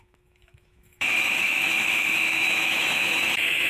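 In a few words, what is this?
electric mixer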